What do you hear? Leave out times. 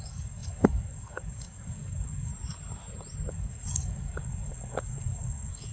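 Small clicks and snaps of leaves and twigs as a young monkey forages in the undergrowth.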